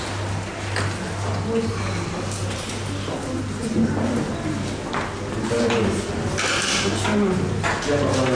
Baltijaam fish market sounds, Tallinn
sounds of the Baltijaam fish market